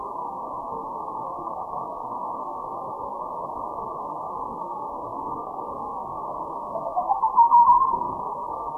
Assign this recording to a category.
Sound effects > Animals